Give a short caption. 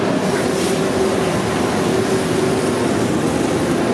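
Steady loud rumble of a restaurant kitchen's wok station over a high gas flame.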